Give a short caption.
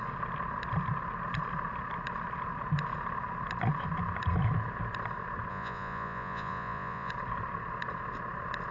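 Steady, muffled underwater noise picked up by a camera being lowered on a line with a descending device.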